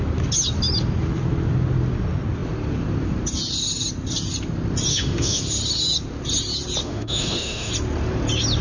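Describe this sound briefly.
Long-tailed macaques screaming: two short, shrill squeals.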